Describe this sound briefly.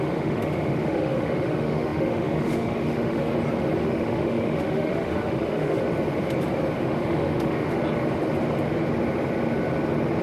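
Jet airliner cabin noise in flight, heard from a window seat over the wing: the steady rush of the engines and airflow through the fuselage, with a few faint steady hums underneath.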